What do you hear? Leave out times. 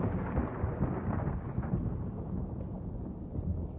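Rolling thunder.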